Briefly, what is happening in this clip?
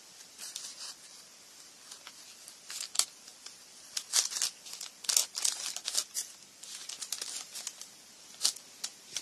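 Thin paper sewing pattern crinkling and rustling in irregular soft bursts as thread is hand-stitched and drawn through the paper and fabric to make tailor's tacks.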